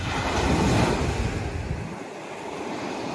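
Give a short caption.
Small surf breaking and washing up a sandy beach.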